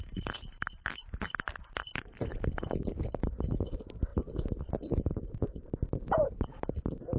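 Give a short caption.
Hunting dog grappling with a wild boar in a shallow stream: water splashing and thrashing with rapid knocks and scuffs against the dog's body camera, and short animal cries now and then.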